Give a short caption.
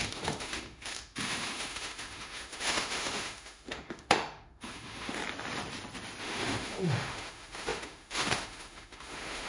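Cardboard box and plastic packaging being handled and pulled open, rustling and crinkling in irregular bursts.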